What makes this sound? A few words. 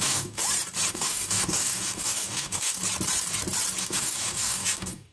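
chainsaw file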